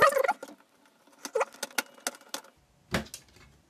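Small metallic clicks and rattles of a screwdriver turning a screw into a cassette deck's metal chassis: a short burst of rattling clicks about a third of half a second in, then scattered single ticks, with a last click about three seconds in.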